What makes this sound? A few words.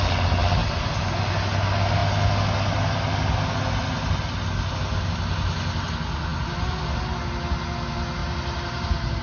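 tractor engine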